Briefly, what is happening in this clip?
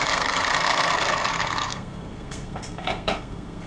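OO gauge model N2 tank locomotive running on the track under analogue power, its electric motor and wheels making a steady whir.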